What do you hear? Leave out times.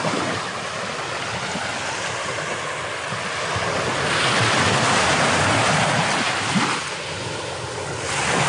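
Sea waves washing in foaming surges over a flat rock shelf at the shoreline.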